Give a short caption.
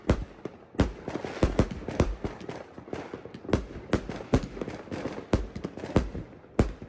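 Aerial fireworks going off in a continuous barrage.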